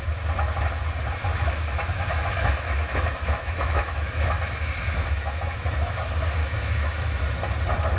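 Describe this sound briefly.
Onboard sound of a Subaru Outback running fast over a rocky gravel dirt track: a steady deep rumble of engine, tyres and wind.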